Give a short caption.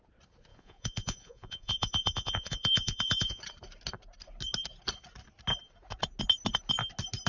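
A steel hammer striking a red-hot horseshoe on a blacksmith's anvil.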